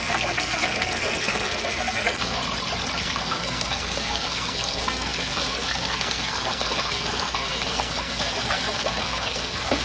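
Water running steadily down a recirculating micro sluice over its dream mat, an even trickling flow. A light knock sounds near the end.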